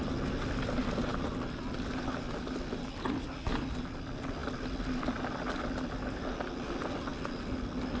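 Mountain bike riding down a dirt trail: continuous tyre and trail rumble with a steady low hum, and a couple of sharp knocks about three and three and a half seconds in.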